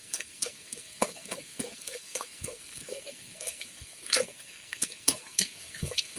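Footsteps on a dry dirt track, soft knocks and scuffs at about two a second.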